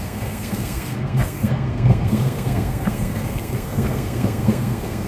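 Strong wind buffeting the microphone high on a tower crane: a steady low rumble with a hiss above it, rising and falling with the gusts.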